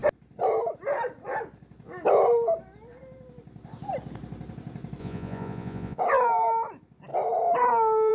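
Hunting hounds barking in short separate barks, then after a short lull breaking into long drawn-out baying howls, the longest held for over a second.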